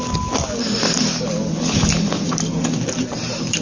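Someone chewing a toasted tortilla chip: faint, scattered crunches and clicks.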